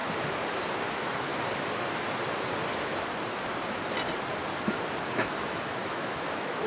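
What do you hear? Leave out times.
Steady rushing of a rocky river running close by, with a few faint clicks.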